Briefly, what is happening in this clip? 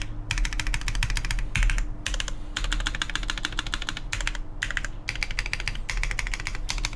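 Typing on a Keycult No. 2 TKL mechanical keyboard with lubed Kailh Cream switches, an aluminium plate and Hammerworks CRP keycaps.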